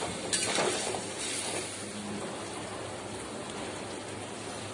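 Chicken pieces sizzling in oil in a kadai, with a steady hiss, as onion, ginger, garlic and tomato paste is stirred in. A metal spatula knocks against the pan about half a second in.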